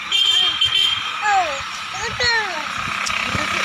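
Women's voices talking and calling out in short, rising and falling phrases, over a low steady rumble.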